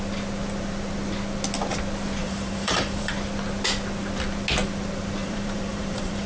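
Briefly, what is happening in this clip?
A few sparse, irregular keystrokes on a computer keyboard.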